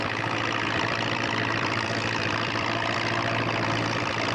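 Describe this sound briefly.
Ford farm tractor's engine running steadily, an even drone with a constant low hum.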